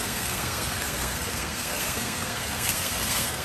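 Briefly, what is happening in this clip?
Steady street noise with a low engine-like hum, under faint sizzling of skewers on a flat-top griddle.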